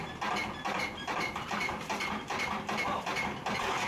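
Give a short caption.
Diesel engine of a mobile rice-milling vehicle being hand-cranked.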